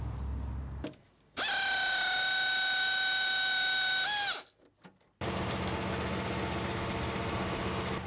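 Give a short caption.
A power tool driving a socket on a long extension to run out an engine-bay bolt.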